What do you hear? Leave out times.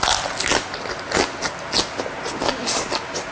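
Close-up chewing of a crisp raw napa cabbage wrap filled with beef jeon: irregular wet crunches.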